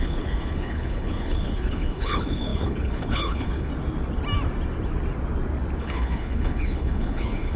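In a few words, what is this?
bird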